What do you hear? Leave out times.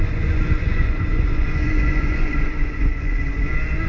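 Rotax hire kart engine heard from the driver's seat at racing speed, revving up and dropping back over and over as the kart goes through corners and straights.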